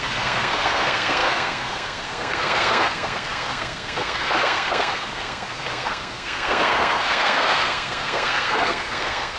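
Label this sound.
ocean waves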